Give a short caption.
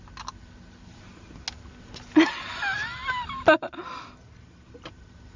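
Scoop and plastic tub of pre-workout powder clicking softly.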